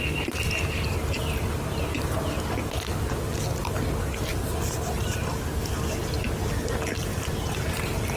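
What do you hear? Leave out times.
Close-miked chewing of a soft pastry: wet mouth clicks and smacks.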